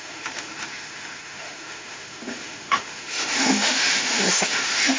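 A silicone spatula knocks once against a nonstick kadhai about three seconds in, then stirs a thick syrupy fig mixture with a wet, sloshing scrape.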